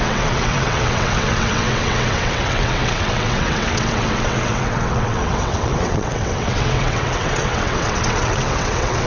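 Steady machinery hum with a wide, even rushing noise around it, from plant equipment, with one brief knock a little past the middle.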